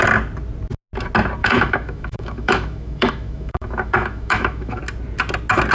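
Small plastic Littlest Pet Shop figures clicking and tapping against a plastic toy playhouse as they are set down and moved by hand: an irregular string of sharp clicks, the loudest near the start and several close together near the end.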